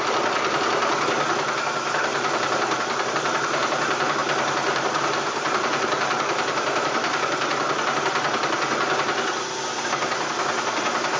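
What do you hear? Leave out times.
Vertical milling machine boring into an aluminium block, the spindle running with a steady whirring cutting noise.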